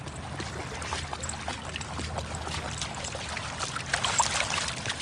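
Water splashing and trickling as a golden retriever wades or swims back with a retrieved object, with small irregular splashes that grow a little louder near the end.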